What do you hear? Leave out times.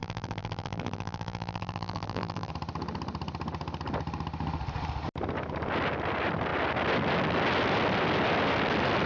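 Royal Enfield single-cylinder motorcycle engine running under way, its pitch shifting a few times as the speed changes.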